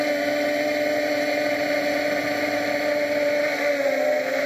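A quadcopter's motors and propellers humming steadily at a high pitch. The pitch dips slightly about four seconds in.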